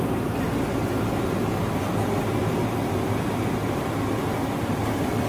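Ford F-250 pickup's engine idling steadily at just under 1,000 rpm, heard from inside the cab.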